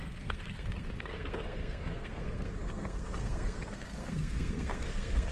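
Wind rumbling on the microphone of a camera on a moving bicycle, mostly a low steady rumble. A few faint clicks come through as it rolls along a concrete road.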